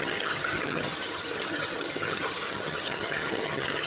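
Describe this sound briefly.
Mustard-green and ash gourd curry bubbling in a watery broth in a wok, with a spatula stirring through it and mashing pieces of ash gourd to thicken the broth, giving a couple of light knocks against the pan.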